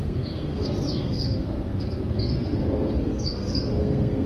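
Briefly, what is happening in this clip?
Steady low rumble of a jet airliner climbing out after takeoff, with small birds giving many short, high, falling chirps throughout.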